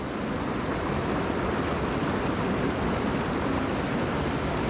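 Steady rush of a mountain stream's flowing water, an even hiss with no breaks.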